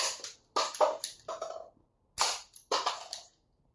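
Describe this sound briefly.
Toy soft-bullet revolver, a Smith & Wesson M327 replica, firing with sharp pops. Paper cups clatter as they are knocked over onto a wooden table, in a quick run of light knocks after each shot.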